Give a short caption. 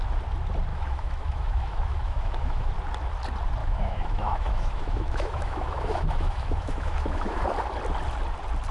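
River water rushing and rippling around a raft drifting through fast, shallow current, with a steady low rumble underneath.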